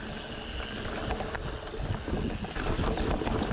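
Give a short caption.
Wind buffeting the microphone during a mountain-bike ride, with an uneven low rumble and scattered knocks from the bike running over rough ground.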